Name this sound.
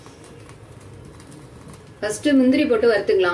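speech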